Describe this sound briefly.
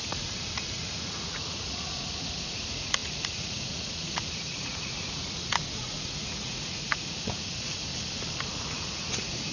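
Insects droning in one steady high-pitched note, with a few sharp clicks scattered through it.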